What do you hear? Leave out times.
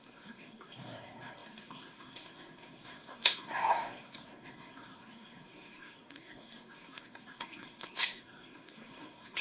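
Hand tools being handled on a tile floor: a few sharp, separate clicks and taps over a faint steady hum, with short soft vocal sounds from the worker.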